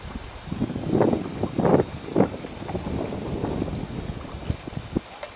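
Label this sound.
flying fox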